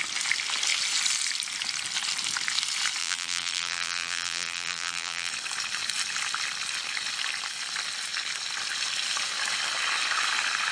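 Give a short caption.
Chicken frying in hot fat in a skillet over an open wood fire: a steady, dense sizzle with fine crackles throughout.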